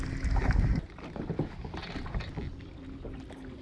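Water splashing as a hooked speckled trout thrashes at the surface beside the boat, with wind rumbling on the microphone, loudest in the first second. It drops off suddenly about a second in, leaving quieter wind and water with a faint steady hum.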